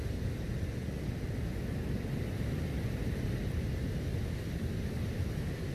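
Steady low rumble of wind buffeting the microphone, with the wash of surf behind it.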